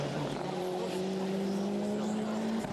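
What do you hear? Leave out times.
Group A rally cars, a Mitsubishi Lancer Evolution and a Toyota Celica GT-Four, their turbocharged two-litre four-cylinder engines revving hard through a tarmac bend. The pitch drops and climbs again several times with braking, gear changes and acceleration.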